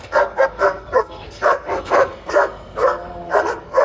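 A dog barking repeatedly in short, sharp barks, about two a second, with a brief whine about three seconds in.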